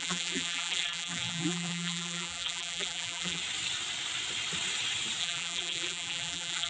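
Flour-coated chicken pieces deep-frying in hot oil in a pan, a steady sizzling hiss with crackle, a little quieter for the last second or so.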